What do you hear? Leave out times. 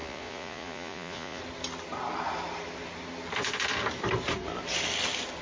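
Metal lift-kit parts being handled and set down.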